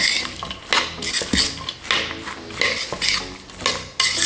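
A fork tossing shredded coleslaw in dressing in a mixing bowl: the tines click against the bowl at irregular intervals, roughly one to two times a second, with the shredded cabbage rustling between strokes.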